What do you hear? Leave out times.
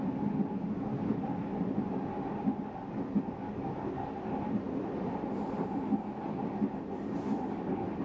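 Diesel engine of CP 1557, an MLW-built locomotive with an Alco engine, running steadily as it hauls the train, heard from right behind the locomotive over wheels running on rail.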